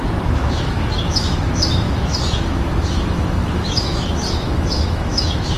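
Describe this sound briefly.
Summer outdoor ambience.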